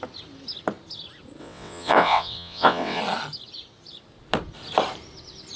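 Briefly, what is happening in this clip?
Chef's knife slicing and chopping tomatoes on a wooden cutting board.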